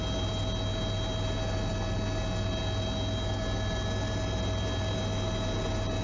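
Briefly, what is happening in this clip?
Cabin noise of a Eurocopter EC130 helicopter in flight: its Turbomeca Arriel 2B1 turboshaft and rotors running steadily, a loud low hum with several steady high-pitched whines over it, heard from inside the cabin.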